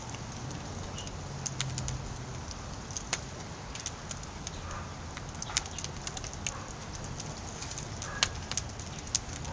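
Firewood and a wooden nutcracker burning in a steel fire ring, crackling with irregular sharp snaps and pops over a steady low rush.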